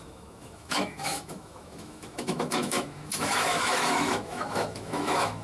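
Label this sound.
cordless drill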